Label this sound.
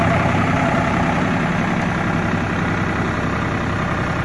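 tractor engine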